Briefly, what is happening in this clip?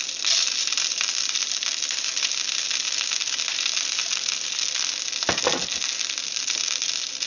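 Chopsticks beating a raw egg in a ceramic bowl, a fast run of clinking taps.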